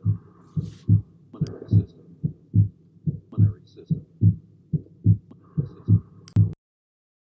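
Recorded heart sounds as heard through a stethoscope: a steady lub-dub of paired low thumps with a hiss between some beats, the murmur of aortic valve stenosis. It stops abruptly about six and a half seconds in.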